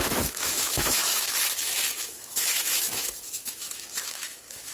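Dry fallen leaves crinkling and rustling as a gloved hand parts them around a mushroom, with a few sharp crackles in the first second and fainter rustling after.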